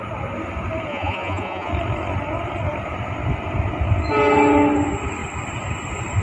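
Train horn sounds one short blast about four and a half seconds in, over a steady low rumble.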